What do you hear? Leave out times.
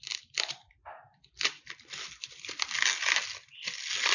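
Black plastic stretch wrap being pulled and torn off a monitor stand base by hand, crinkling and tearing in long stretches and short bursts.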